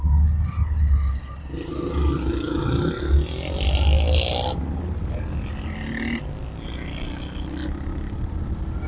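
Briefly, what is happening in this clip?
A small motorcycle's engine runs low and steady in stopped traffic.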